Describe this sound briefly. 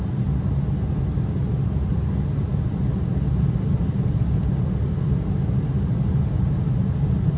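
Steady low rumble inside the cabin of an Embraer E175 regional jet, its twin turbofans running, holding at an even level without rising or falling.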